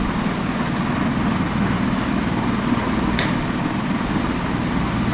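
Steady low background noise with a few faint clicks.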